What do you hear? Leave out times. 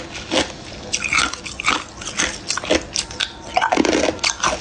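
A person biting and chewing hard, clear ice cubes.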